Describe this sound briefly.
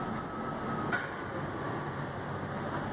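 Steady city street traffic noise.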